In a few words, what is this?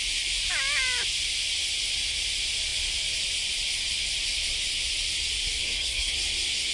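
cat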